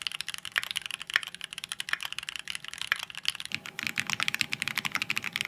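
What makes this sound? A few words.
mechanical keyboard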